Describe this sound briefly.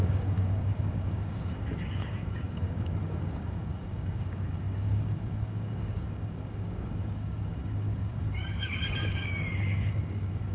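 Crickets trilling steadily in a faint, high, unbroken chorus.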